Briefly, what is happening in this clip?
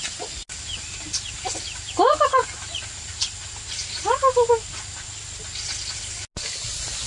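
Chickens clucking and calling now and then.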